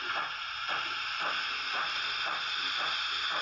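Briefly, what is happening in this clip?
Model steam locomotive sound from a LokSound 3.5 decoder played through a small 20x40 speaker in a Hornby Duchess.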